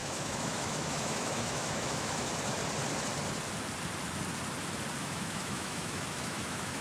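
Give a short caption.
Rushing water of a cascading stream.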